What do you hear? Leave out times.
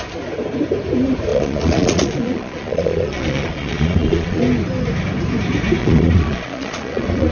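Several highflyer pigeons cooing, with low warbling coos overlapping throughout.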